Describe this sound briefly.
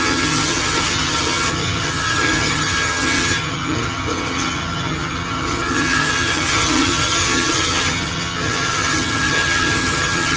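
Electric polishing motor running steadily with a buffing wheel on its spindle, a metal watch bracelet piece held against the spinning wheel. A steady hum under a high hiss of wheel on metal that comes and goes in stretches as the piece is pressed on, moved and eased off.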